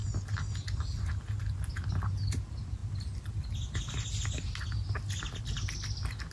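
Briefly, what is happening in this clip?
Cat chewing and lapping wet food from a plate, a run of small wet clicks and smacks, with birds chirping in the background in several bouts and a steady low hum underneath.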